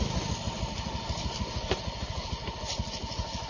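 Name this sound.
engine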